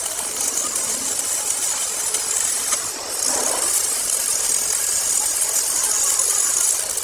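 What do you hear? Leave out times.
Steady crackling hiss of a stick (manual metal arc) welding arc laying weld onto a steel excavator track roller shaft.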